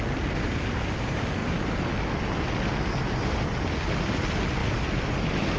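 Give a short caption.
Steady wind and road noise from a car driving along a paved road, picked up by a car-mounted GoPro 7.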